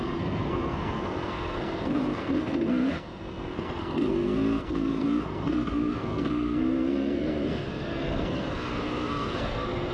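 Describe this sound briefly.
Dirt bike engine being ridden around a dirt track, revving up and down: the pitch climbs again and again, with short drops where the throttle comes off.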